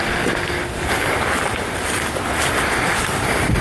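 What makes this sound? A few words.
footsteps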